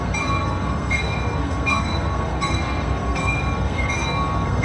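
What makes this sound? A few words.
train bell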